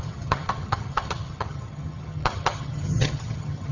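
Chalk on a blackboard during writing: a string of short, sharp, irregular clicks as the chalk strikes the board. About three seconds in there is a single louder, dull thump.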